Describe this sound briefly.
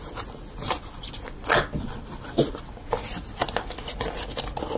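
Small clicks and scrapes of a hand tool prying at a makeup product's packaging box.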